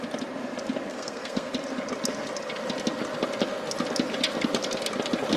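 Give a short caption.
Commercial planetary stand mixer running with a steady hum and a busy clatter of small clicks as its flat beater works a stiff chocolate bar dough.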